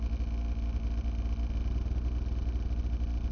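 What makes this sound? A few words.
snowmobile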